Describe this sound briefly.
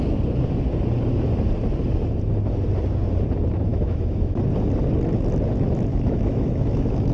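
Harley-Davidson Sportster's air-cooled V-twin running at cruising speed, heard from the rider's seat, with wind rushing over the microphone. The engine note shifts up and down a few times.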